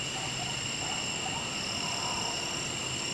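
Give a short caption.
Evening insect chorus: several steady high-pitched trills at different pitches, one of them pulsing on and off.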